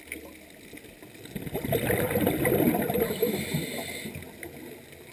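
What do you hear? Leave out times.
Scuba diver's breathing through a regulator.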